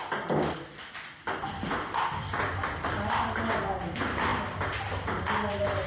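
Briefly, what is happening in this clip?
Table tennis ball clicking quickly and repeatedly off the paddles and the table in serves and rallies.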